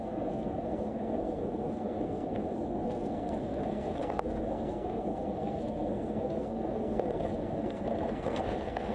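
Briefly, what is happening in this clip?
Steady wind rumble buffeting the microphone of a camera riding along on a moving bicycle: a dense, low noise throughout.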